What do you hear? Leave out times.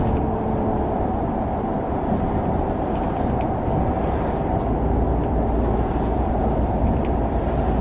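Cabin sound of a SOR C 9.5 diesel bus under way: steady engine and road noise, with a few short knocks along the way.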